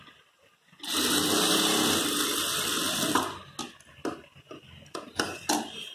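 Industrial sewing machine stitching a dart in cotton blouse fabric in one steady run of about two seconds, starting about half a second in. A few light clicks and fabric rustles follow as the cloth is moved from under the presser foot.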